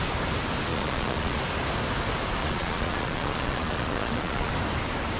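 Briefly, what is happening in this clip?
Steady, even rush of a waterfall pouring down through a snowy rock gorge.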